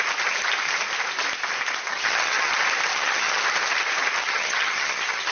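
Audience applauding steadily, a dense continuous clatter of many hands clapping.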